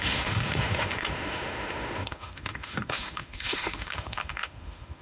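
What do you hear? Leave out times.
Car tyre rolling over a clear plastic food tray on gravel, the plastic cracking and popping as it is crushed, over the crunch of tyre on gravel.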